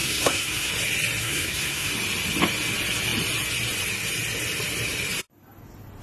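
Tap water running steadily into a plastic colander of blanched beef tail pieces in a steel sink as they are rinsed. It cuts off abruptly about two-thirds of the way through, followed by a few light knocks.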